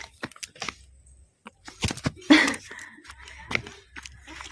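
Rustling and crackling of dry vegetation: an irregular run of sharp snaps and clicks, with a louder rustle nearly two and a half seconds in.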